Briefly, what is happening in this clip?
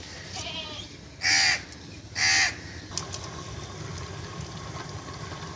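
A crow cawing.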